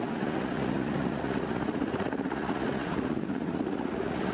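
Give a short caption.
Mi-8-family twin-turbine military helicopter flying low overhead: a loud, steady sound of main rotor and turbines.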